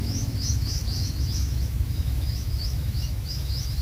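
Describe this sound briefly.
A bird singing a long run of quick, repeated high falling notes, over a steady low rumble.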